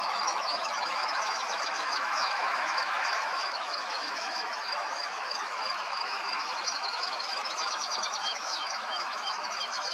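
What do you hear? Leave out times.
Outdoor ambience.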